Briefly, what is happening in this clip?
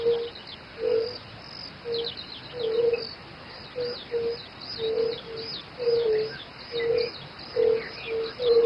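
Chorus of fire-bellied toads calling from the pond.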